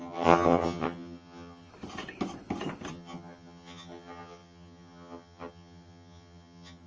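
Clatter of a soldering iron and its coiled metal stand being handled, loudest about half a second in, then small clicks and taps while fine wires are held and soldered, thinning to a few single ticks near the end.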